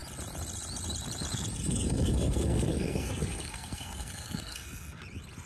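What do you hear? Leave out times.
SkyRC SR5 1/4-scale RC dirt bike's electric motor whining, its pitch rising and falling with the throttle.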